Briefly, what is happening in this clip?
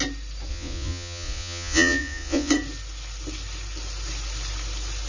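Sliced red onions sizzling in hot oil in a metal pot while being stirred with a steel spoon.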